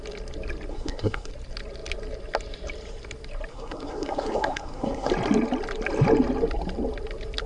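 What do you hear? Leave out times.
Muffled underwater water noise picked up through an action camera's waterproof housing.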